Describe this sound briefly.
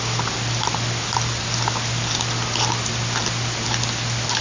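Greyhound licking out a Frosty Paws dog ice cream cup.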